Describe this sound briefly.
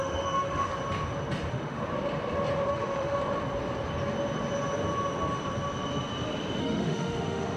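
A red Bern city tram, a Siemens Combino low-floor articulated tram, rolling past close by on street track. Its wheels run steadily on the rails.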